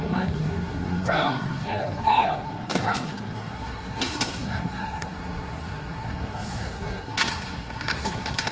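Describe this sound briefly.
Inline roller hockey in play: sharp clacks of sticks, puck and boards, with players' shouts and calls, over a steady low hum.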